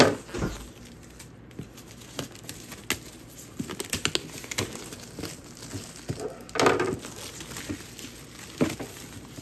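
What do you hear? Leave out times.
Clear plastic shrink wrap crinkling and tearing as it is slit and peeled off a cardboard box. Irregular rustling is broken by sharper crackles.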